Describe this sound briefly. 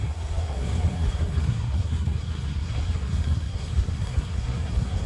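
Steady low rumble of wind and road vibration on a bicycle-mounted camera riding along a city street, with traffic noise mixed in.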